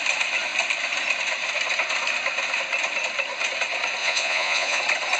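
Miniature railway train running past: a steady mechanical rattle and clatter.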